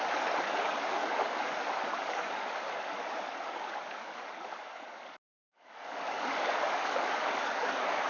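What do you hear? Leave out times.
Steady rushing of running water, like a stream, playing as a background sound track.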